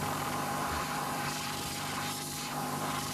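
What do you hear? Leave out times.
Pet blow dryer blowing air onto a dog's coat: a loud, steady rush of air with a steady high whine.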